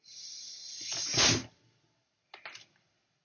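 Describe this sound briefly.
Compressed air hissing out past the loosened cap of a twisted plastic soda bottle in several short bursts.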